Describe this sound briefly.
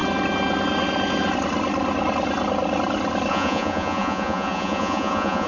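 Boat motors running steadily as a houseboat and other parade boats cruise by on the water.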